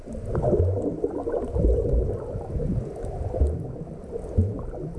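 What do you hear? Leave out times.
Water sloshing and gurgling around a submerged action camera, heard through its waterproof body. The sound is low, muffled and irregular, swelling and easing unevenly throughout.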